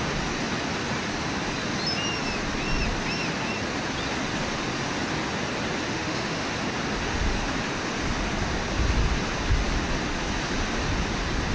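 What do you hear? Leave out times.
Steady rush of a river pouring over a waterfall into whitewater rapids.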